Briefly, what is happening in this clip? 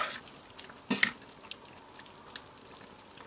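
A spoon stirring soft cooked damson plums in a stainless steel pot.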